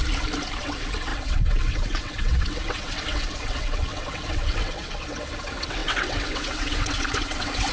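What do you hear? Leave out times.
Drinking water running steadily from a village water source, trickling and splashing.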